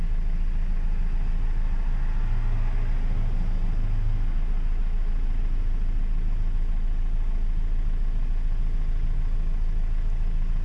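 Hyundai Verna diesel engine idling steadily, with a cylinder-3 injector circuit fault (code P0203) present.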